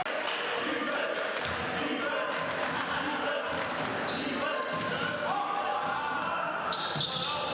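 Live sound of a basketball game in a gym: spectators' voices and shouts, sneakers squeaking and a ball bouncing on the hardwood court, echoing in the hall.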